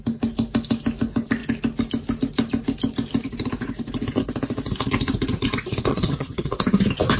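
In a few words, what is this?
pouring liquid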